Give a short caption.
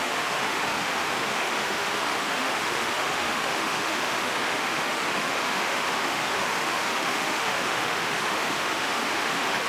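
A steady, even rushing hiss with no distinct knocks or clashes.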